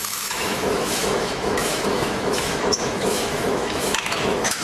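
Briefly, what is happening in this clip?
Band saw blade butt welder flash-welding a blade joint.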